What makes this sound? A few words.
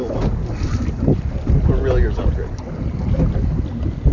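boat motor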